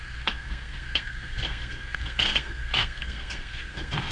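A pet squirrel scrambling over a wire cage: irregular light clicks, scratches and rattles of claws on the metal mesh. A steady faint high whine sits underneath.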